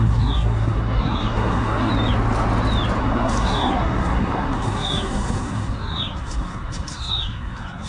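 A bird repeating a short, high, falling call over and over, a little more than once a second, over a steady low hum and a broad rushing background noise.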